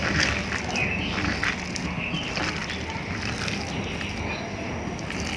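A hand squishing and mixing thick semolina-and-curd pakora batter with mashed potato, raw banana and chopped onion in a glass bowl. The sound is faint, irregular wet squelches and small clicks, busier in the first two seconds.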